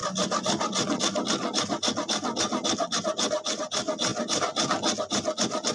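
A solid block of pot-baked salt scraped back and forth on a long metal rasp grater, rapid even scraping strokes at about five a second, grinding the salt down to powder.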